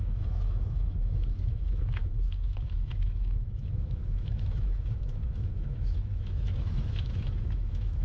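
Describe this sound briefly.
Steady low rumble of wind buffeting the microphone, with tyres rolling over a rough dirt road, from a moving bicycle.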